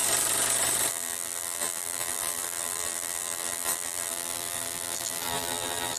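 Steady mechanical hum, with quick pairs of computer-mouse clicks about five and six seconds in.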